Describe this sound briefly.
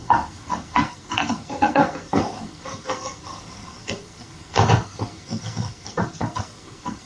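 Joiner's scribers drawn down the edge of a painted wooden cupboard frame against a textured papered wall, the point scratching a scribe line. The result is a run of short, irregular scrapes and scratches.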